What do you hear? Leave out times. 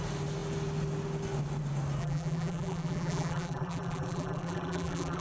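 Dodge Dart GT engine and exhaust at steady highway cruise, a continuous low drone that shifts in pitch a few times, with road and wind noise, heard from inside the cabin. The engine sounds healthy and is running strong.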